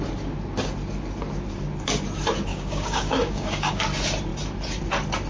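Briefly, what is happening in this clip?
Cardboard box being opened by hand: scattered rustling, scraping and short sharp clicks of card and packaging.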